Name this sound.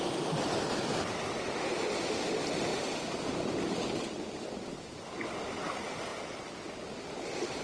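waves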